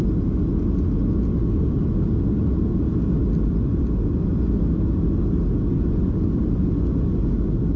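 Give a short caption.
Boeing 737-800's CFM56-7B engines and the rumble of the jet rolling along the runway, heard inside the cabin by a window over the wing: a loud, steady low rumble that holds level throughout.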